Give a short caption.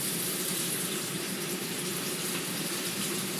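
Water running steadily, with a few scattered knocks, during the rinse of a tiled kitchen floor.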